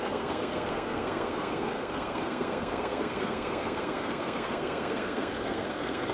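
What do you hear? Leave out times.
Water gushing out of a spillway culvert pipe and pouring into a creek pool, an even, unbroken rush of water.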